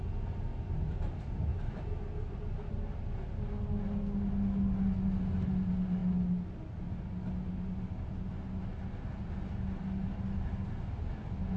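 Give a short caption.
Inside a New Routemaster diesel-electric hybrid double-decker bus on the move: a steady low drone from the drivetrain over road rumble.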